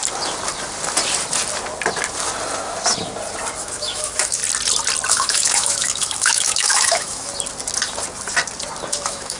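Water poured from a clay jug over a person's hands into a bowl, splashing and dripping unevenly, loudest a little past halfway.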